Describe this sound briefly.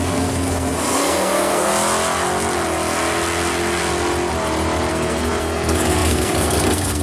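1986 Chevrolet Monte Carlo SS pro street drag car's engine idling through its exhaust.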